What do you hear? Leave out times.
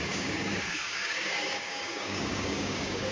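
Steady indoor din of a busy fast-food restaurant.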